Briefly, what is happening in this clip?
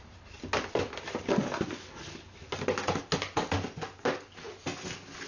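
A dog pawing and shoving a small cardboard box across a wooden parquet floor: a busy run of knocks, scrapes and crinkling.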